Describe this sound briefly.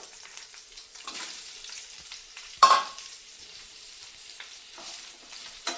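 Potato sticks frying in hot oil in a nonstick pan: a steady sizzle, with a wooden spatula stirring and scraping them around.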